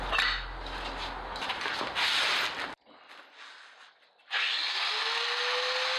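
Handheld power tool grinding, with scraping and two sharp knocks in the first half, a sudden break to quiet just past the middle, then the tool's motor spinning up and running steadily as it cuts.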